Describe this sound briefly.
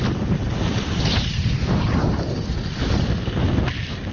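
Wind blowing hard across the microphone of a camera carried by a skier going downhill.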